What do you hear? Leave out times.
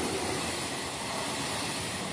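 An empty Mdvc coach train with an E464 electric locomotive passes through the station.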